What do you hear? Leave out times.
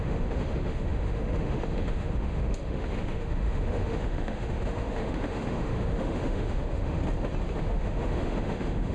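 Freight cars rolling past close by: a steady rumble of steel wheels on the rails, with the wheels clacking on the track.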